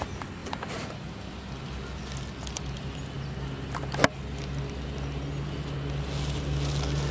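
Steady low drone of a distant engine that grows louder partway through, over light rustling and scattered small clicks from hands working in mud and leaves at the mouth of a hole, with one sharp click about four seconds in.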